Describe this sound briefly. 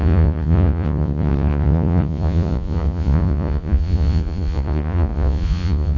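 Quadcopter's electric motors and propellers running steadily, heard from the camera on board, with a thin high motor whine above the hum and heavy wind buffeting on the microphone.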